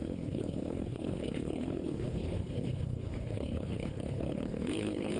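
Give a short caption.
Motocross bike engine, heard close up from a camera mounted on the bike, revving up and down continuously as it accelerates and backs off around the dirt track, with wind rush and occasional knocks.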